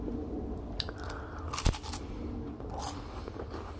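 Crisp strawberry creme wafer cookie being bitten and chewed: a few short crunches, the loudest about two seconds in.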